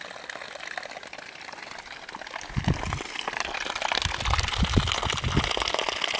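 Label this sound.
running water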